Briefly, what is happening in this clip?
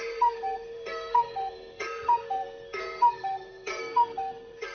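Stopwatch ticking, the well-known TV news-magazine stopwatch sound.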